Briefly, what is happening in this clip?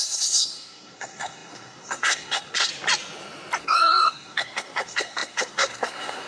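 Young macaques squealing and screaming in many short, high-pitched calls.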